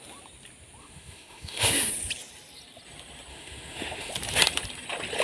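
Water splashing and sloshing as a hooked snakehead fish is brought to the surface and handled: one burst about one and a half seconds in, then a run of irregular splashes from about four seconds on.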